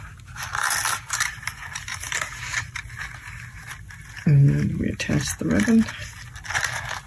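Ribbon and paper rustling in the hands, in short scratchy bursts, as a crinkled ribbon is pulled through punched holes in a small paper treat box and tied.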